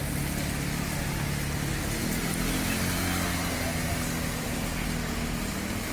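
Motor vehicle engine running at low revs, a steady low hum with a slight rise in pitch a couple of seconds in.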